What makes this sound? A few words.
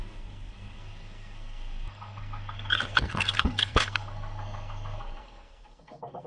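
car engine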